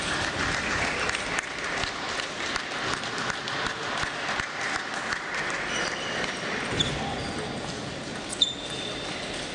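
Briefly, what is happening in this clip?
Celluloid-type table tennis ball clicking off bats and table during rallies, with knocks from neighbouring tables echoing in a large hall and a few short high squeaks of shoes on the court floor.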